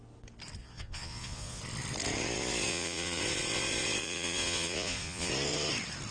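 Eskimo propane ice auger's four-stroke engine running low, then revved up about a second in and held at speed. Near the end it eases off, gives one more brief rev, and drops back to a lower speed.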